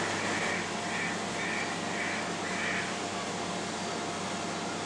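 Steady low hum and noise of a busy container port. For the first three seconds, short high-pitched sounds repeat about twice a second and then stop.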